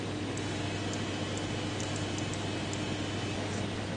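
Steady machine hum: a low drone with a fainter steady higher tone, and a few faint ticks.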